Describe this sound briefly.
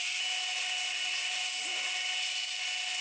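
Belt grinder running as a wooden handle block is pressed against its abrasive belt.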